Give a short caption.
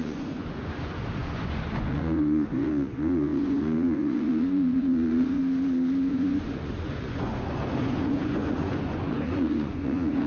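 Dirt bike engine being ridden hard.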